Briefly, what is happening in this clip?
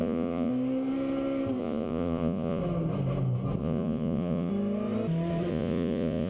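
Touring race car engines heard from inside the cockpit at racing speed.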